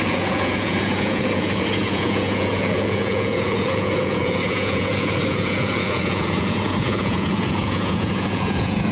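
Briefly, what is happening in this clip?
Rice harvester's engine running steadily: a constant, unbroken machine drone.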